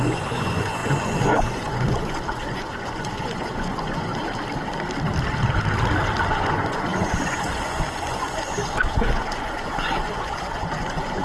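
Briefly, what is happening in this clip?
Muffled underwater ambience heard through a camera's waterproof housing, swelling and easing with a scuba diver's breathing and exhaled bubbles.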